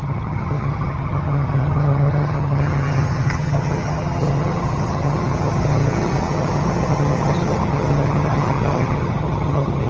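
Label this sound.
vehicle engine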